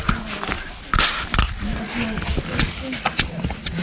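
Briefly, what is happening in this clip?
Footsteps on a forest path covered in dry leaves, in many short irregular steps, with people's voices talking at times.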